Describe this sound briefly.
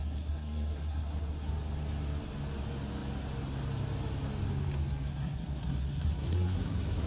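An engine running steadily with a low hum.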